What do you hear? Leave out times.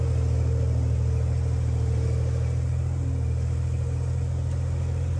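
1944 Willys Jeep's four-cylinder flathead engine running steadily as the Jeep drives along a dirt trail, a constant low rumble with a faint steady whine over it.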